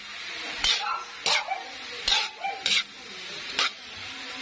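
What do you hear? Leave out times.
Bean sprouts and vegetables stir-frying in a wok: a steady sizzle.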